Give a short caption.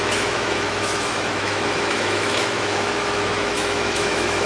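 Steady machinery hum of an aquarium hall: a low drone with one held tone over an even hiss, with a few brief soft hisses.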